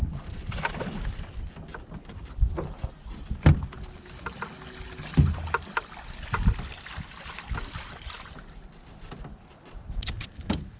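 Wind buffeting the microphone on a small fishing boat, with a string of sharp knocks and thumps on the boat. The loudest come about three and a half and five and a half seconds in, and a cluster comes near the end.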